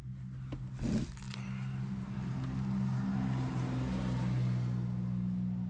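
A motor running with a steady hum, joined about a second in by a sudden burst and then a loud, steady rush of air that swells and holds.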